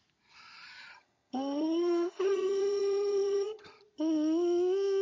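A brass mouthpiece buzzed on its own, without the euphonium. After a short breath, the buzz slides up into a held high note, breaks off briefly, then comes back for a second held note at about the same pitch. It is a high-register exercise on the opening notes of a high passage.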